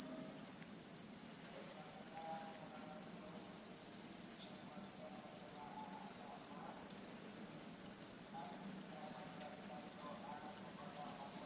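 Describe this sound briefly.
An insect trilling without a break, a high, fast, even pulse, with faint lower chirps in the background.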